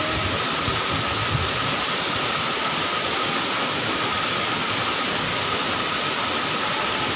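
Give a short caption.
Small waterfall pouring down a rock face into a shallow pool, a steady, even rush of falling and splashing water.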